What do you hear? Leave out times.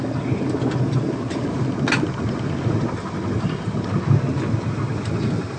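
Bayliner 2855 cruiser's engine running at low idle speed as the boat moves slowly away from the dock, a steady low sound.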